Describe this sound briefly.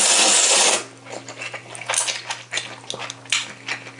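A person slurping jjamppong noodles close to the microphone: three short slurps.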